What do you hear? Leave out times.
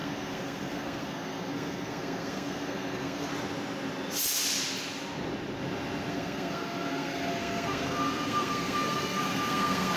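Rubber-tyred NS-93 metro train pulling out of the station.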